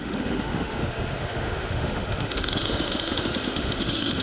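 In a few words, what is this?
dirt bike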